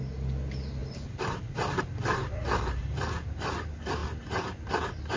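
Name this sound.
coconut scraper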